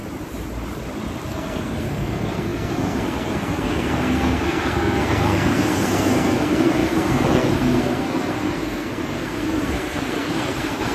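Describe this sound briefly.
Street traffic.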